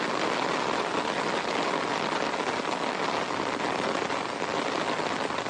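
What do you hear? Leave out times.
Medium-to-heavy rain falling steadily, an even, dense patter of drops that neither builds nor eases.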